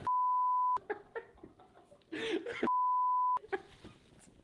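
Two censor bleeps, each a steady single-pitch beep just under a second long, about two and a half seconds apart, cutting over a voice, with short bits of talking or laughing between them.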